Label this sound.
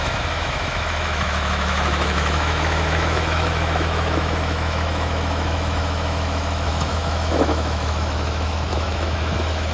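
tractor engine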